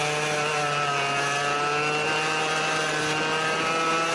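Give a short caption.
A go-kart engine heard from on board at racing speed, its pitch rising and falling over and over as it accelerates out of corners and backs off into them.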